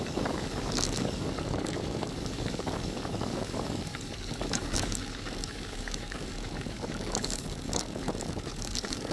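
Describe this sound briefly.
Bicycle tyres rolling fast over a loose gravel track, with continuous crunching and many small rattles and clicks from stones and the bike, and wind buffeting the bike-mounted camera's microphone.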